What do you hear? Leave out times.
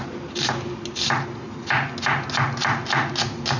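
A kitchen knife chopping onion and red cabbage on a wooden cutting board, each cut a sharp knock on the wood.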